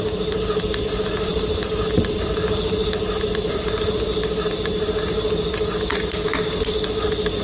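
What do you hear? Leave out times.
Grundig CB 100/E cassette tape drive running with an opened cassette: a steady motor hum over hiss.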